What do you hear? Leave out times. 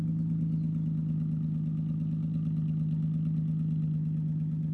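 Nissan 350Z's 3.5-litre V6 idling steadily, the car just pulled out of the garage.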